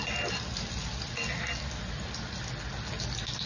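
Spring rolls sizzling and crackling as they fry in hot oil in a metal kadai. A metal spoon clicks lightly against the pan a couple of times as the rolls are turned.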